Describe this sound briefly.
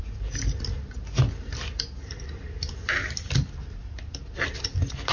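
Paracord being worked by hand while tying cobra knots, giving scattered soft rustles and small clicks as the cord is passed through and pulled tight.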